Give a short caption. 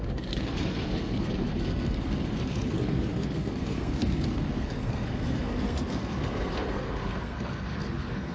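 Automatic car wash heard from inside the car: a steady, loud rumble of water and machinery against the body.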